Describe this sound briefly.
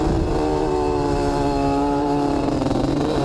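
ATV engine running hard under the rider as it crosses sand dunes, its pitch rising and falling over and over with the throttle and gear changes, dropping and climbing again several times.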